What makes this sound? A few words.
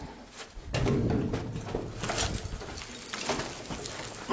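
wood debris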